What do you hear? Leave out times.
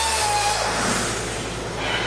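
Small hose-fed air grinder grinding excess weld off a cast iron stove door.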